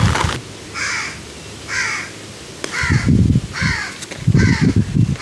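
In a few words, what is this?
crow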